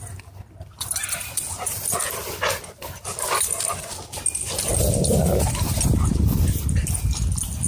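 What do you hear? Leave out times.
Several dogs play-fighting, with scuffling and short dog vocal sounds scattered throughout.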